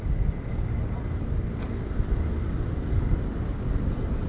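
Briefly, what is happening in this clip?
Street noise: a steady low rumble of road traffic and wind on the microphone.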